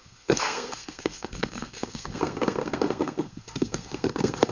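Fingertips and fingernails tapping rapidly on a cardboard shipping box for ASMR, a dense run of quick clicking taps with a short pause near the start.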